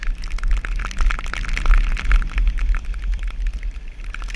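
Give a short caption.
Snowboard sliding down a snowy slope: a continuous crackling hiss of the board on the snow, with low wind rumble on the microphone, swelling louder now and then as the rider turns.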